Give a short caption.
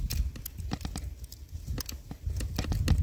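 Hands scooping and packing snow into a metal kettle: repeated crisp crunching and scraping of snow.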